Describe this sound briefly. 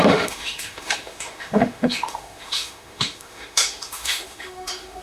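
Irregular clicks and knocks of tableware while people eat samosas and drink chai: clay kulhad cups and plates being handled and set down.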